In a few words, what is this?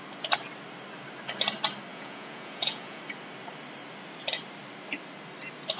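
computer mouse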